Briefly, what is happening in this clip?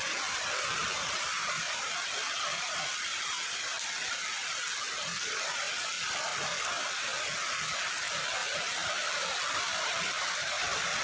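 Heavy rain falling steadily, an even hiss that builds a little over the stretch, with a few sharp single ticks of drops here and there.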